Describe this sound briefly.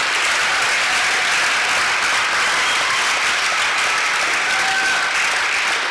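Audience applauding steadily, a dense clapping from a full hall.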